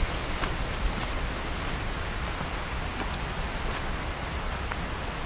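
Steady rush of flowing stream water, with a few faint clicks scattered through it.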